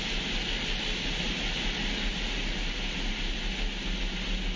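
Steady road noise heard inside a vehicle cruising on a rain-soaked expressway: a heavy low rumble with the hiss of tyres on wet pavement and rain, and a faint steady engine hum.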